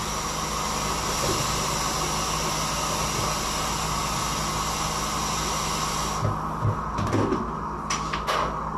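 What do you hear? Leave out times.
Kitchen clatter.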